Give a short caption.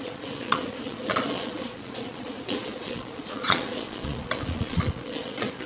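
Metal spoon scraping and clicking against a plate while spreading sauce over a fried patty, with several sharp clicks over a steady background hum.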